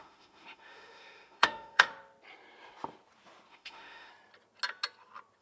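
Steel anti-rattle spring clip being worked onto a front brake caliper: sharp metallic clicks and clanks. The two loudest come close together about one and a half seconds in, one leaving a short ring, and another pair comes about four and a half seconds in.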